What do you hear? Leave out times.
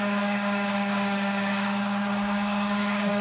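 DeWalt random orbital sander running steadily at full speed, its pad rubbing over hardened filler on a wing patch, a first rough sanding pass.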